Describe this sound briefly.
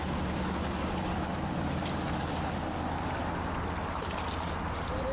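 Steady low hum with an even rushing noise of wind and water on a small fishing boat.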